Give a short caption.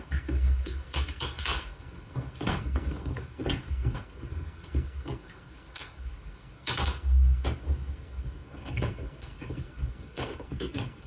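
Irregular small clicks and taps of a precision screwdriver and fingers working tiny screws out of a MacBook's metal top case. A few clicks are louder than the rest.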